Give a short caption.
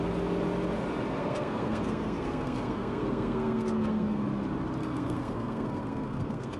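Car running along a winding road, heard from inside the cabin: steady engine and road noise.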